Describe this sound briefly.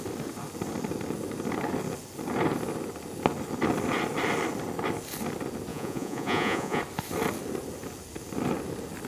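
Oxy-fuel torch flame burning on the joint while bronze brazing rod is melted into a cast iron lever: a steady rushing noise with irregular crackles.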